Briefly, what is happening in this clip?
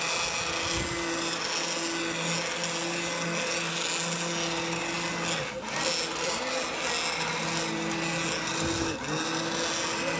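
Electric blender motor running steadily while pureeing soft cooked mango.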